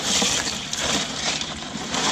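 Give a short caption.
Water sloshing and splashing in a cooler as a hand moves through it, in two spells.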